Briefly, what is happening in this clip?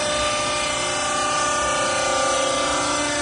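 Vertical hydraulic used-clothes baler's electric motor and hydraulic pump running with a steady hum.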